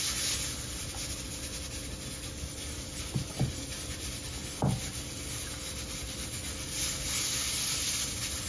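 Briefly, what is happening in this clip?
A long spoon stirring rice and coconut milk in a large aluminium pot, scraping against the pot in bursts.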